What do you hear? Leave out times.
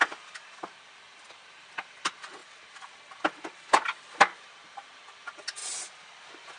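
Hard 3D-printed plastic parts being handled, clicking and knocking against each other and the tabletop in irregular taps.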